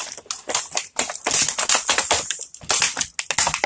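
Crinkly plastic packaging crackling and clicking as it is handled and pulled open, a rapid irregular run of sharp crackles with short gaps.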